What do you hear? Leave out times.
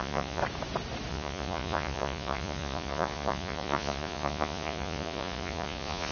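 Pot of broth with cabbage, carrots and potatoes simmering on the stove: many small irregular bubbling pops over a steady low hiss.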